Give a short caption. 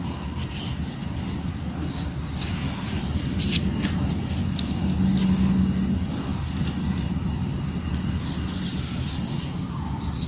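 Folded paper units of a 3D modular origami model rustling and crackling under the fingers, with scattered short clicks as the pieces are handled and pressed, over a faint steady low hum.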